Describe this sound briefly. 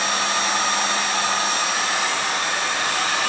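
Handheld electric heat gun running steadily: a constant rush of blown air with a thin steady whine on top, aimed at the 3D printer's unheated bed to warm it.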